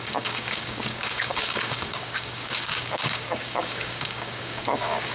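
Newborn Welsh Springer Spaniel puppies shuffling and scrabbling on a fleece blanket: soft scattered rustles and scratchy ticks, with one sharper tap about three seconds in and a short puppy grunt near the end.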